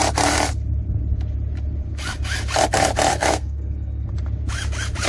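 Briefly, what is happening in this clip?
Cordless power driver tightening the throttle-body bolts.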